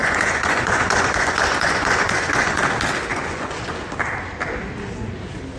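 Audience applauding, with one clapper close to the microphone striking about four times a second. The applause thins out and dies away about three and a half to four and a half seconds in.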